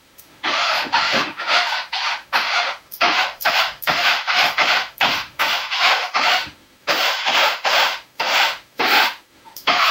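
A paintbrush dragged in quick strokes across a canvas, its bristles scraping through acrylic paint, about two strokes a second, with a short pause near the start and another around seven seconds in.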